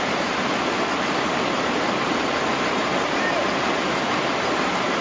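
Loud, steady rushing of a fast-flowing, muddy flooded river.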